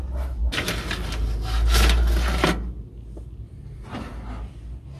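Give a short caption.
Handling sounds of potato wedges being taken out of a small portable gas oven and served onto a plate.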